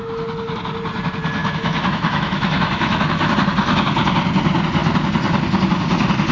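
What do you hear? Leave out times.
DB Class 52 2-10-0 steam locomotive climbing a gradient under heavy load with a passenger train.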